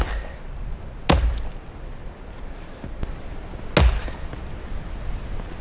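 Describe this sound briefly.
An axe chopping wood: about seven sharp, separate strikes.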